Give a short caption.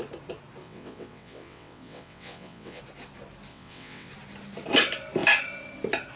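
Metal tools clinking and scraping against a spoked motorcycle wheel's rim as the tire is levered off and the inner tube is pulled out.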